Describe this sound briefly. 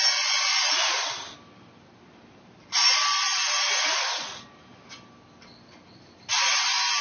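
Small handheld electric belt sharpener grinding the edge of a steel shovel blade: three loud passes of hissing belt-on-steel.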